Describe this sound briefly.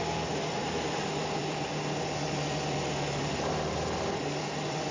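1938 Austin 10 Cambridge's four-cylinder side-valve engine running under way, with road noise.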